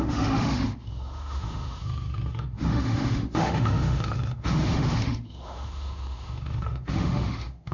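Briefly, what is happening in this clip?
Tiger roaring loudly over and over, in long deep bouts broken by a few sudden silent gaps.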